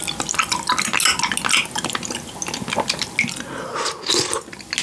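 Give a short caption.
Close-miked wet eating sounds: a wooden spoon clicking and scraping against a glass bowl of milk tea, with slurping and soft chewing of chewy tapioca pearls in many short, irregular wet clicks and smacks.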